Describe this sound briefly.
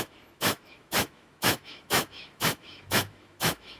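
Kapalabhati (skull-shining breath).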